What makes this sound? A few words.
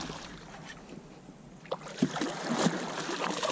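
fish splashing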